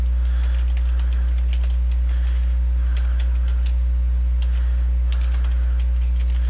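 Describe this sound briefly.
Computer keyboard typing: irregular key clicks as a terminal command is entered, over a steady low electrical hum.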